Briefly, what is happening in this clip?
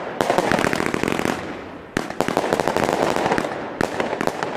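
Argento Hermes 20 mm compound firework battery firing at full power.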